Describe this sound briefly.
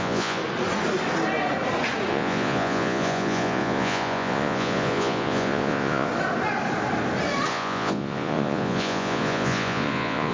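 Ice hockey game in play: overlapping voices of spectators and players calling and shouting throughout, with thuds and slams of puck, sticks and bodies against the boards.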